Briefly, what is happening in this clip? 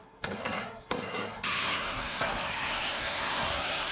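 Two hammer blows on a steel bar held against a truck's chassis rail.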